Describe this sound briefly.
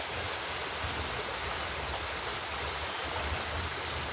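Steady rushing of flowing water, like a stream or waterfall, an even hiss with no pauses. Irregular low bumps on the microphone come and go over it.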